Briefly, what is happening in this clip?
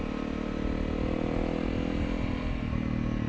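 Honda CRF300L's single-cylinder engine with a Yoshimura RS-4 full exhaust system, running at cruising speed under the rider.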